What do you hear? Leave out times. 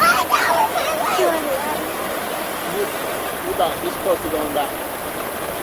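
River water rushing steadily over a rock ledge and through shallow rapids.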